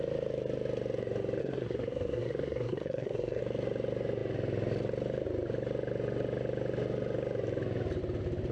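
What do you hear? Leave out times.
Riding lawn mower's small engine running hard close by.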